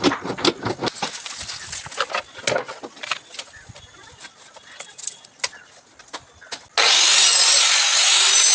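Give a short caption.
Clatter and knocks of plywood boards being handled.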